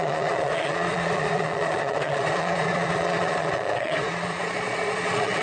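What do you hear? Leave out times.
Osterizer countertop blender running, blending a thick turmeric and pepper paste.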